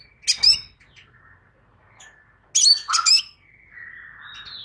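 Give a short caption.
Crimson sunbird calling.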